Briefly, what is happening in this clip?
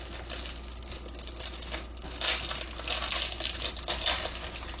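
Plastic wrapper of a Panini basketball card pack being torn open and crinkled by hand: irregular crackling with a few sharper snaps.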